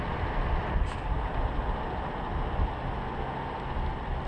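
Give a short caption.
A car driving along a rough dirt road: steady engine and tyre rumble picked up by a camera mounted on the outside of the car.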